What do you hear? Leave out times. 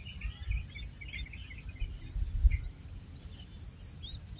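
Evening insect chorus.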